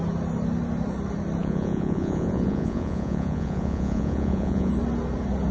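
Low, steady rumble of motor vehicle engines, with a wavering hum that swells slightly and eases off.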